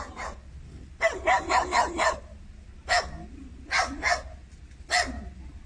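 A dog barking repeatedly in short groups: a few barks at first, a quick run of about five a little over half a second in, then single and paired barks spaced out until near the end.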